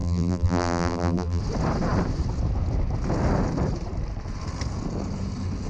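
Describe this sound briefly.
Dirt bike engine running on a trail ride, heard through the onboard camera's microphone as a heavy low rumble with irregular surges.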